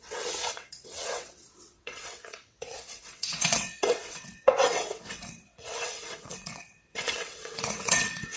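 Roasted peanuts, cumin and grated coconut tipped and scraped from a frying pan into a stainless-steel mixer-grinder jar: irregular metallic clattering and scraping, with nuts rattling against the steel. It stops shortly before the end.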